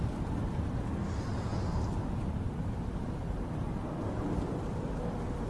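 Steady low rumble of a moving car, heard from inside the cabin.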